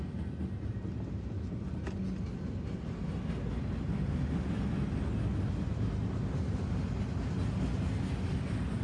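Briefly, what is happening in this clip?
Double-stack container train's well cars rolling past, a loud steady rumble of steel wheels on rail.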